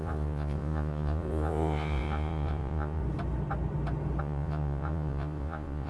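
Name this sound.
truck engine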